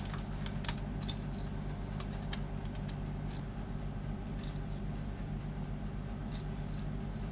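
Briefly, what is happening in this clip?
Scattered small clicks and taps of chocolate chips being picked out of a glass dish and set onto soft cookie dough.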